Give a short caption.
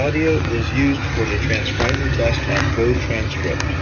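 Playback of a transcription-test recording.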